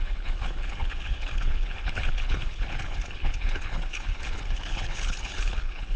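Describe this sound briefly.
Mountain bike riding down rocky dirt singletrack: tyres crunching over dirt and stones and the bike rattling with many small knocks, under a steady low rumble of wind on the camera microphone.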